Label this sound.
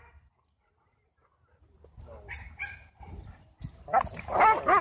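dog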